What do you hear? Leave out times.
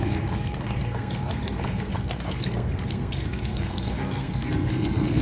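French bulldog puppies eating mushy food from a plastic tray: wet lapping, smacking and chewing with many small clicks.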